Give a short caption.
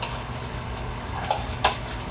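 Cutlery clinking against plates while people eat: about eight light, irregular taps and clicks, over a faint, steady low hum.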